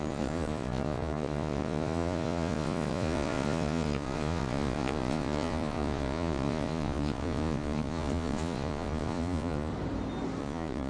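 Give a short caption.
Road traffic: motor vehicle engines running.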